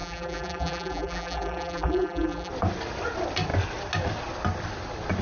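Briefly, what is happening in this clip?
Wooden spatula stirring thick sardine sambal in a pan, knocking and scraping against the pan several times.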